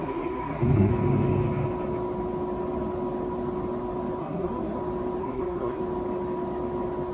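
A steady hum over a constant hiss, holding two unchanging tones, with a brief low mumble about half a second in.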